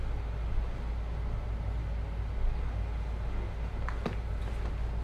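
Steady low mechanical hum, like a fan or air-conditioning unit, with a few plastic knocks from a handled laundry basket near the end and a rustle of clothes just after.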